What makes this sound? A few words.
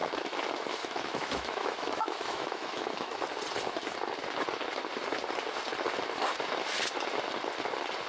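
rain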